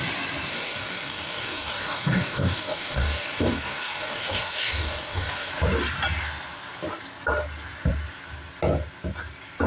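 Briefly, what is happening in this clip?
Steel ladle scraping and knocking against a metal pot as minced meat is stirred and fried with garlic-ginger paste, in short repeated strokes.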